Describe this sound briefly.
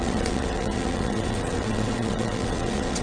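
Room tone: a steady low electrical hum with a faint hiss, no distinct events.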